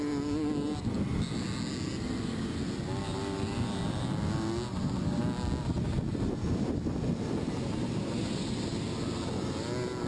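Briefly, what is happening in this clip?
Two-stroke Mofa moped engines running hard in a race, their pitch wavering, rising and falling as they rev and pass.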